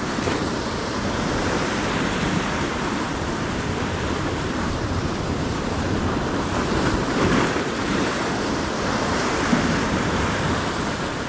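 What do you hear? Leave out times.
Sea surf washing against a rocky shore, swelling and easing, with wind buffeting the microphone.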